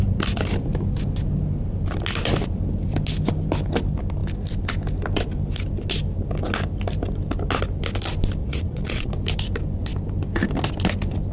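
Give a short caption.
Thin clear plastic packaging being cut with scissors and pulled apart by hand: a run of small, irregular crinkles, snips and crackles, with a few louder snaps.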